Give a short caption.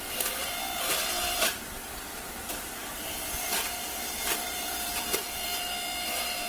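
Stainless-steel centrifugal juice extractor running with a steady motor tone while carrots are pushed down its feed chute, the shredding disc grinding them with irregular rattles and clicks.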